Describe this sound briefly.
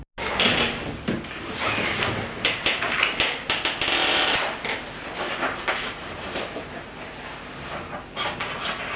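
Kittens faintly suckling at milk bottles. After a sudden cut, a cat licks a sleeping dog's head close up: an irregular, crackly run of wet licking and rubbing sounds, louder than the suckling.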